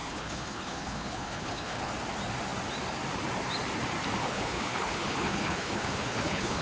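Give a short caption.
Steady rushing of flowing river water, the Kiyotaki River.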